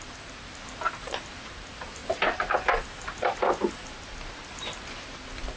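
Hands working on parts in a car's open engine bay: irregular light clicks and knocks, a couple about half a second in and a tight cluster from about two to three and a half seconds in.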